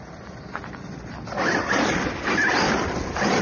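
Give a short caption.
Arrma Mojave RC truck with an X-Maxx brushless motor on 8S and 3.8-inch Pro-Line Trencher tyres driving hard on gravel: a rushing noise of tyres spinning and throwing gravel that surges up and down as it accelerates and slows.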